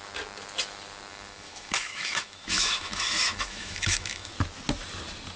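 Handling noise from a handheld camera being moved in close: a few sharp clicks and knocks, with a short rustle in the middle.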